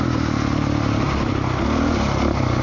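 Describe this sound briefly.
Quad bike engine running hard as it is ridden over a dirt track, its pitch rising and falling with the throttle.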